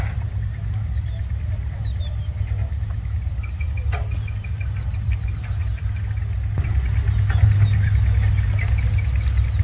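Outdoor ambience: a low rumble of wind on the microphone, with faint bird chirps and a short trill, over a steady high insect buzz.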